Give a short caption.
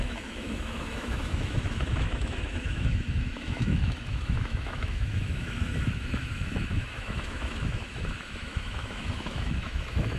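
Riding noise from a mountain bike on a dirt trail: wind buffeting the rider-mounted microphone as a heavy rumble, with tyres on dirt and knocks and rattles from the bike over bumps.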